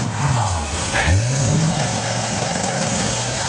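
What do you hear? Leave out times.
Ford 429 big-block V8 in a mud buggy working hard under load, its revs dropping sharply and climbing again several times as it churns through deep mud.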